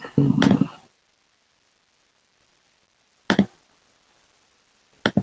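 Mostly quiet, broken by a few short, sharp clicks: one inside a brief rustle about half a second in, one near the middle, and two in quick succession near the end.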